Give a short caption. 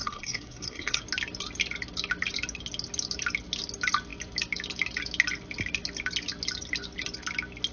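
Water trickling and dripping in a turtle tank: a fast, irregular patter of small drops that never lets up, over a steady low hum.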